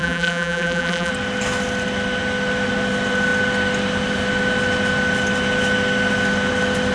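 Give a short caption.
Steady whine and airflow hiss of a Boeing 737-700 cabin's air-conditioning at the gate, with a few held tones over the rush of air.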